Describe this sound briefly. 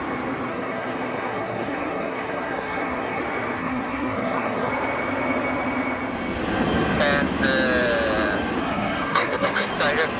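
Boeing 777-300ER's twin GE90 turbofans at taxi power: a steady jet rumble with a high whine, growing louder as the airliner taxis in close.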